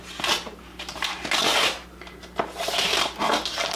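Plastic-wrapped parcel rustling and crinkling as it is handled and opened, in a series of short rustles with a sharp click near the end.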